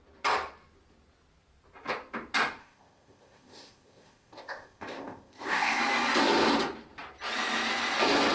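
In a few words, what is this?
cordless drill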